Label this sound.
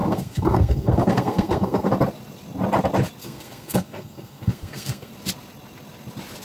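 scissors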